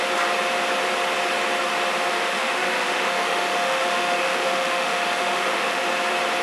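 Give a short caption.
Shop dust collector running steadily.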